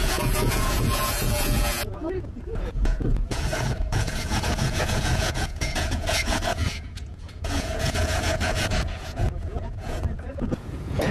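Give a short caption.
Steel I-beam scraping and knocking on the tops of concrete-block walls as the crew works it into place, with irregular rubbing and clanks.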